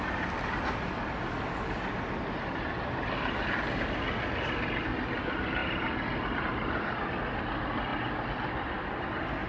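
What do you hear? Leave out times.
Steady rumble of a double-deck train rolling away along the track.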